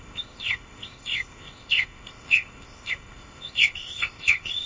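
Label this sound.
eaglet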